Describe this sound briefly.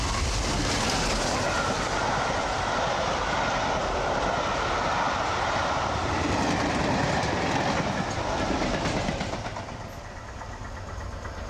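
BR Britannia-class Pacific steam locomotive 70013 Oliver Cromwell approaching at speed with its train.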